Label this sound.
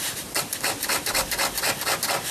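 pen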